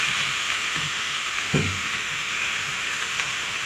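Spinach and garlic sizzling in hot olive oil in a frying pan: a steady hiss, with a couple of soft knocks of tongs against the pan about a second and nearly two seconds in.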